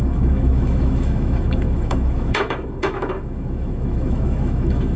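Boat engine running steadily with a low rumble, with a few sharp knocks, two of them close together around the middle, as someone clambers over the boat's rail onto a wooden wharf.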